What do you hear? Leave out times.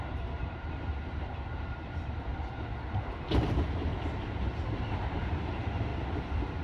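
JR 205-series electric train running at speed, heard from inside its leading cab car: a steady low rumble with a faint steady whine.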